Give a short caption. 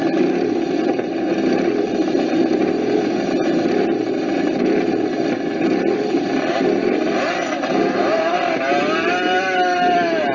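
Motorcycle engines running steadily.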